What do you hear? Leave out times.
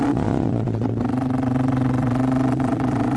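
Yamaha Jupiter MX single-cylinder four-stroke, bored up to 177cc, being revved in place through a short DST Racing free-flow silencer.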